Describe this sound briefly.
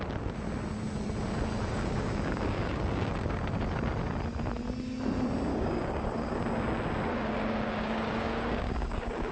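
Multirotor camera drone's motors and propellers buzzing steadily, heard close from the aircraft itself, the pitch shifting up and down a little as it manoeuvres and climbs.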